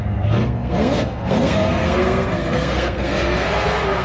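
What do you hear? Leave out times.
A car drifting in tyre smoke: its engine revs up and down in quick swoops.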